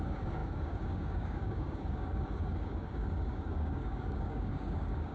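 Steady low rumble of a moving passenger train, heard from inside an economy coach, as the train runs into a station.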